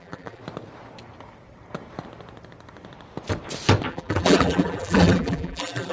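Gunfire in a street battle: faint scattered clicks, then a burst of several shots starting about three and a half seconds in, the loudest about a second later, ringing out briefly.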